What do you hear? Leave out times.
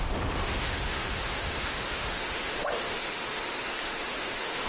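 Heavy rain falling steadily.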